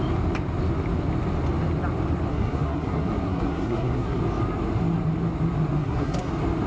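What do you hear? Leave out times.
Boeing 747 jet engines and rolling noise heard inside the cabin as the airliner slows on the runway after touchdown, spoilers up: a loud, steady rumble with a few short rattles.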